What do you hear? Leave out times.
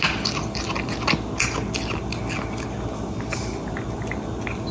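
A cat chewing raw quail: faint, irregular wet clicks and crunches.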